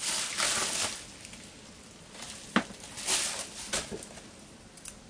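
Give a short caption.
Small metal paint tins being handled and set down on a table: a few sharp knocks.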